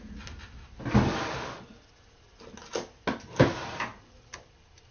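Adhesive backing sheet being peeled off a Moshi Palmguard and handled against the laptop: a rustling crackle with a knock about a second in, then a few sharp clicks and another loud click and rustle about three and a half seconds in.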